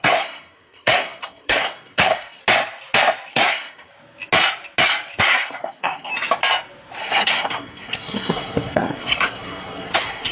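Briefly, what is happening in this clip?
Hammer blows on a galvanized iron sheet, folding its edge over a block.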